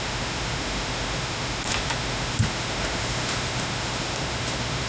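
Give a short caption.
Small plastic clicks and taps from handling a partly disassembled Canon PowerShot SX130 compact camera and its lens barrel.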